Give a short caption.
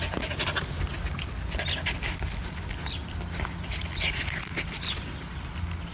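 A dog sniffing at and pawing a stuffed toy treat ball on grass.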